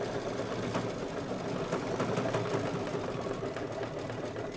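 Brother Luminaire single-needle embroidery machine stitching a fill area at a steady speed, its needle ticking rapidly and evenly.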